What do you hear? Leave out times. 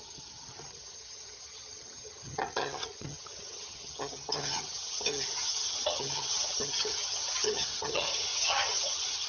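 Grated carrot sizzling in ghee in a steel wok.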